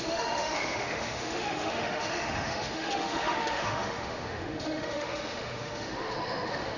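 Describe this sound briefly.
Basketball being dribbled and bounced on a hardwood court during live play, mixed with the voices of players and spectators.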